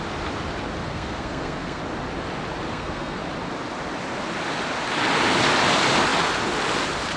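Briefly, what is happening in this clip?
Pacific Ocean surf washing onto a sandy beach.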